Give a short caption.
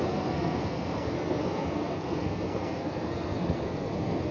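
Steady low rumble of wind and sea surf.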